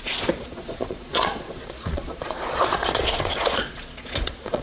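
Cardboard trading-card box and foil-wrapped card packs being handled: faint, scattered rustles, crinkles and light taps, busiest about halfway through.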